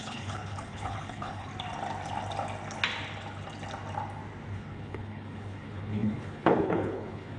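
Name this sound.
pouring water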